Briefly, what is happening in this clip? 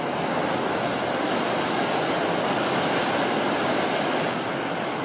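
Heavy ocean surf breaking around limestone rock stacks.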